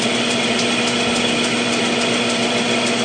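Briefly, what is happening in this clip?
Metal lathe running steadily with its tool taking a dry cut on the shoulder of a rifle barrel, a constant machine hum with a steady tone and a faint fast ticking.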